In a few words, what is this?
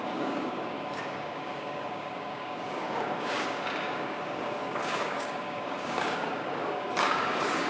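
ice skates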